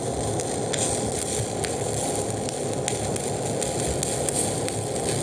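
Stick-welding arc from an E309L-16 stainless electrode on DC electrode positive at a little over 110 amps, a steady crackling sizzle as it lays a bead joining carbon steel to stainless.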